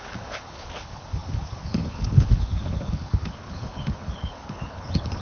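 A run of irregular low thumps and rumble on the microphone, starting about one and a half seconds in and easing off near the end, like handling knocks or bumps against the plastic hull as the camera is moved.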